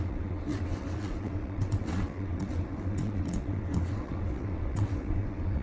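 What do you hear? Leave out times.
Irregular sharp clicks and taps from working a laptop, over a steady low hum.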